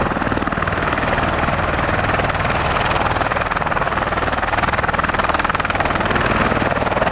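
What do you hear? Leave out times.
Bell Boeing V-22 Osprey tiltrotor running with its two Rolls-Royce T406 turboshaft engines and proprotors turning: a loud, steady turbine rush over a low rotor beat.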